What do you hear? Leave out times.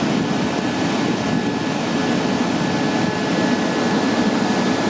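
Steady roar of a glacial outburst flood: a torrent of muddy meltwater rushing down a boulder-strewn channel.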